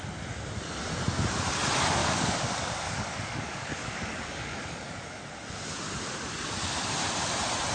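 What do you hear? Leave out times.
Small sea waves breaking and washing up a sandy beach.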